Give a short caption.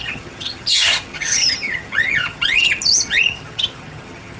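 Young European starling singing: a rambling run of whistles, chirps and clicks in bursts, with short pauses between them.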